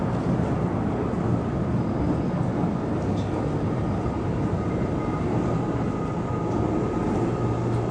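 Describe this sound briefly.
MTR Island Line M-Train electric multiple unit running through an underground station without stopping, heard behind the platform screen doors as a steady rumble and rush.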